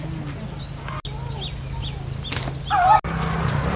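Birds chirping: short high falling chirps, with a louder warbling call about three seconds in, over a low steady hum. The sound cuts out for an instant a few times.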